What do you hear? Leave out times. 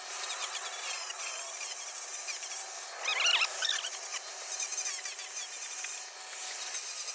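Angle grinder with a sanding disc on a rubber backing pad, running steadily and sanding carved wood: a constant motor whine under the rough rasp of the disc on the wood.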